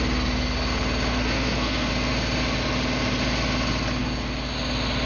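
Front-loading washing machine spinning fast, with a steady whirring drone and a low hum.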